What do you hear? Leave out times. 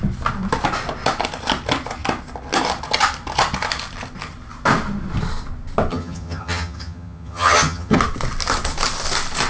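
Hockey-card boxes and packaging being handled: rustling and crinkling of wrappers and cardboard, with scattered clicks and knocks as boxes and cards are picked up and set down.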